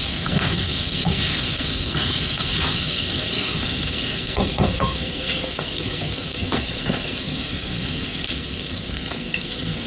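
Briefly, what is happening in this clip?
Pork cubes, onion and carrot sizzling in an enamel pot as a spatula stirs them, with a steady frying hiss.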